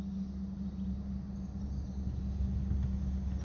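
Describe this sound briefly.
Tow vehicle's engine running steadily with a low rumble while the jon boat rides its trailer down the ramp and into the water.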